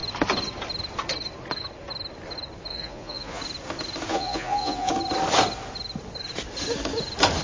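Crickets chirping in a faint, even rhythm, about three chirps a second. Scattered soft rustles and knocks are heard, and a brief held tone comes about halfway.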